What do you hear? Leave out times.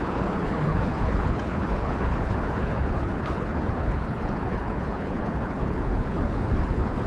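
Steady hum of city traffic from the surrounding roads.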